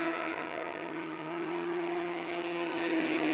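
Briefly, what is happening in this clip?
A group of 600cc superstock racing motorcycles running hard at high revs.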